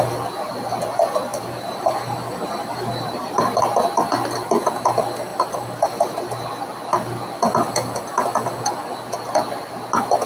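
Computer keyboard keys clicking in short, irregular runs of typing.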